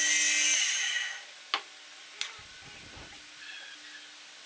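Homemade table-mounted drum sander running with a steady whine and hiss, then switched off and dying away about half a second in. Two sharp knocks follow, likely wood being set down or tapped on the table.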